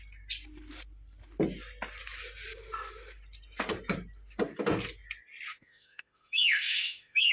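A few clicks and knocks as a key is worked in a Suzuki car's door lock, then a bird's rapid, loud chirping near the end.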